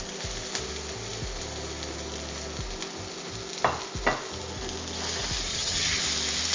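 Pepper and vegetable strips sizzling as they stir-fry in a frying pan, with a wooden spoon stirring them. The sizzle grows louder near the end, and a few short knocks come through about half a second in and again around three and a half seconds in.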